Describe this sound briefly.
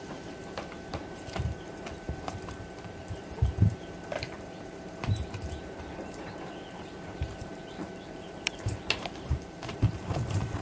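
Norwegian Forest Cat kitten's paws pattering and thudding on carpet as it pounces and scampers after a feather wand toy.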